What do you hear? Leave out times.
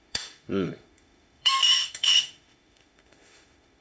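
Small folding military can opener cutting around the lid of a steel ration can.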